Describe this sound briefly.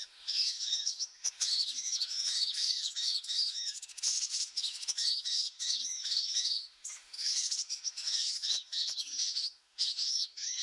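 Bird-lure recording of sunbirds calling, the 'kolibri ninja' and 'sepah raja' sounds used to attract small birds. It is a dense, nearly unbroken stream of rapid, high-pitched chirps and twitters, with a few short breaks.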